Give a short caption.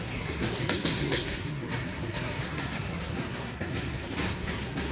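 Covered hopper freight cars rolling past on steel wheels: a steady rumble with the rhythmic clicking of wheels over rail joints.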